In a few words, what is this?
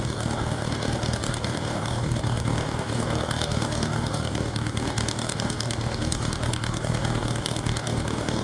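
aircraft engine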